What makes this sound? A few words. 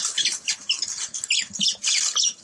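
monkey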